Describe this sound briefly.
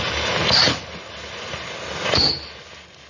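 A chain of matchsticks igniting one after another, hissing and crackling steadily as the flame spreads along the row.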